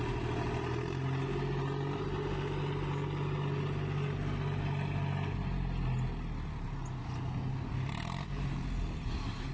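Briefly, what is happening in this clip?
John Deere 5036D tractor's three-cylinder diesel engine running steadily.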